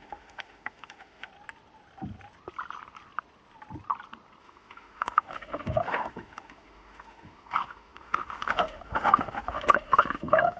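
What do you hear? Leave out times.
Water sloshing and splashing around a kayak, with many sharp knocks and clicks against the hull.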